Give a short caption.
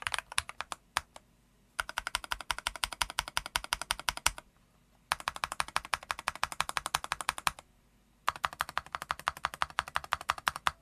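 Typing on a modded Eyooso K-620 hot-swap TKL mechanical keyboard with Akko CS Rose Red linear switches and YMDK PBT keycaps, dampened with hot-glued pennies, a layer of velvet and two layers of Tempest mod, and with plumber's-modded stabilisers.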